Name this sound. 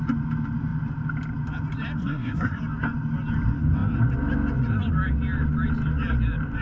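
car engine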